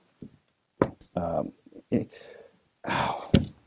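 A man's soft, hesitant murmurs, then a breathy sigh about three seconds in and a single click. The hesitation comes as he struggles to recall a name.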